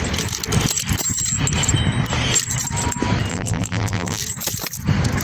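Metal fittings of a dog's leash jangling in the hand, with a run of small clinks over rustling handling noise.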